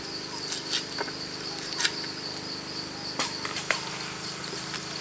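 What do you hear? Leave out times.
Steady insect chirring with a low steady hum underneath, broken by scattered small clicks and snaps as a baby crocodile carcass is skinned and pulled apart by hand on a wooden chopping board.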